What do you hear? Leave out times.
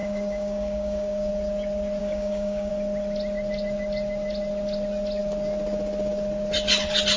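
Steady electrical hum of two constant tones, one low and one higher.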